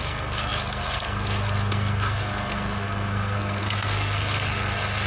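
A ShurFlo 4008 115 V diaphragm water pump running with a steady low hum and rapid pulsing, a little louder about a second in. It is self-priming, pulling water up its PVC intake pipe before any water reaches the hose. A single click comes about three and a half seconds in.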